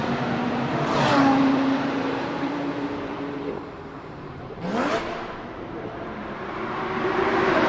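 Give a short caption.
Several supercars drive past one after another at full throttle on a race-track straight. Each engine note rises as the car approaches and drops in pitch as it goes by, and one car makes a run of quick upshifts as it pulls away. Late on there is a single sharp bang.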